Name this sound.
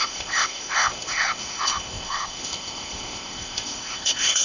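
duck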